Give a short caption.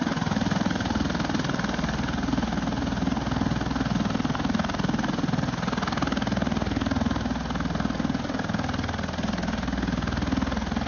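Bell Boeing MV-22 Osprey tiltrotor running on the ground, its twin turboshaft engines driving both proprotors in helicopter mode: a steady low rotor-and-turbine drone.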